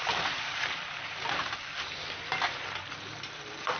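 Spinach, tomato, onion and serrano chile sizzling in hot oil in a pan as they are stirred. The utensil scrapes and knocks against the pan a few times, with a sharp knock near the end.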